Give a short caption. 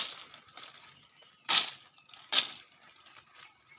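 Machete chopping a dried palm frond: six sharp chops at uneven intervals.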